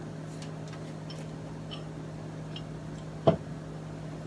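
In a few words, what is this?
room tone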